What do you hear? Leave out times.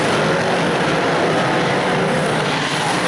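Pack of big-block modified race cars' V8 engines at full throttle, several running at once, their pitches rising and falling as cars pass down the straight and lift for the turns.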